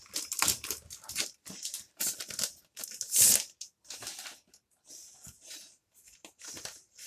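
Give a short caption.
Parcel packaging being torn open and handled.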